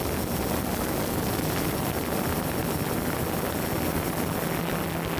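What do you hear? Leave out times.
Multirotor drone's motors and propellers humming steadily at one unchanging pitch, with wind rushing over the microphone.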